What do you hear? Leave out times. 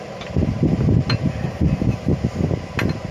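A 15/16 wrench turning a nut on a bolt of a steel lawn-tractor hitch bracket: irregular metal clicks and clinks as the nut is snugged down.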